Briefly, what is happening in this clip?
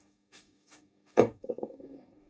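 The saw blade of a Mikov Praktik pocket knife cutting through dry pine held in a vise: quick back-and-forth rasping strokes in two runs.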